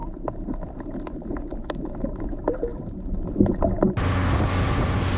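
Boat-and-water sound: at first muffled gurgling with scattered knocks. About two-thirds through it switches suddenly to a louder, steady engine-and-water noise from a boat under way.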